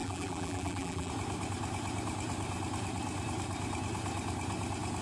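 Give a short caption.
Mini combine harvester's engine running at a steady idle with a fast, even pulse.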